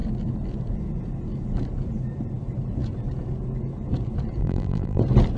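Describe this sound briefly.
Engine and road noise inside a moving car, picked up by the dash camera.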